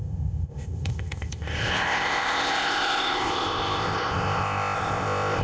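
Small electric pump of a Cera+ PRO portable espresso machine running steadily for about four seconds, then cutting off suddenly, as it pushes water through the coffee puck. A few quick clicks come just before it starts.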